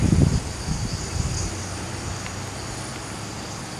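Steady, high-pitched chorus of insects chirring in the surrounding vegetation. Wind buffets the microphone with low rumbles in the first half-second or so.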